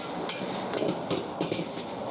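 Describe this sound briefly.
Metal ladle clanking and scraping against a wok in quick, irregular strokes as flat rice pho noodles are stir-fried, with the hiss of frying underneath.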